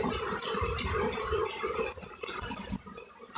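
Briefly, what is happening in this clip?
Honeybees buzzing around an open hive, a steady low hum, while a knife cuts and scrapes through wax honeycomb on a frame with sticky, wet sounds and small clicks. Low thumps and rumbles come and go throughout.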